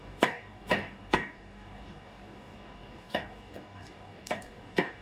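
Chef's knife dicing tomato on a cutting board: the blade knocks sharply against the board three times in quick succession about half a second in, then after a pause four more times at an uneven pace.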